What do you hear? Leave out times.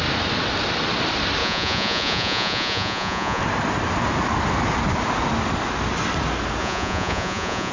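Steady city traffic noise.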